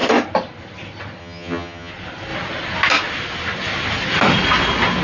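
Metallic knocks and clatter: a steel rod knocking against and inside a submersible pump's stainless-steel barrel as the pump is taken apart to drive out its impeller stack. There is a quick rattle of several knocks at the start, then single knocks about three and four and a half seconds in, the last the loudest, with a short ring.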